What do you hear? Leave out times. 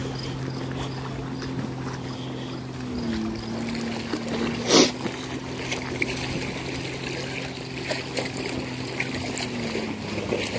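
Motorboat engine droning steadily across the water.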